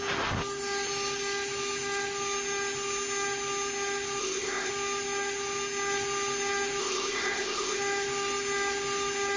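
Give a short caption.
CNC router spindle running at high speed with a steady whine while a small engraving bit mills a pocket into a metal sheet.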